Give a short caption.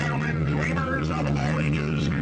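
Tour boat's motor running with a steady low hum, with voices talking over it throughout.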